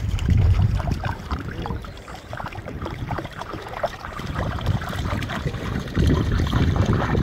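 Light splashing of a small dog's paws wading through shallow river water, growing louder near the end.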